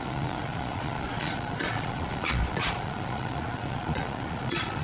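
Kitchen utensils knocking and clicking against cookware while food is seasoned: about eight sharp, separate knocks over a few seconds, over a steady background hum.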